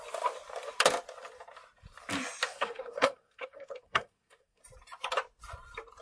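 Plush toys and a plastic toy car being handled and shifted about on a carpet: a string of irregular clicks and knocks with rustling in between.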